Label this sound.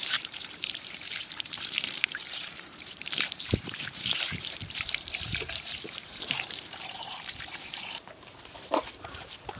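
water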